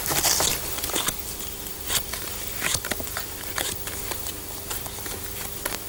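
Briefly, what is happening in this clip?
Playing cards being picked up and sorted into hands at a card table.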